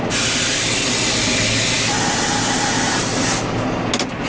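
Tractor engine running steadily, heard from inside the cab while pulling a rotary hoe, under a loud hiss that starts suddenly just after the start and breaks off near the end, followed by a couple of sharp clicks.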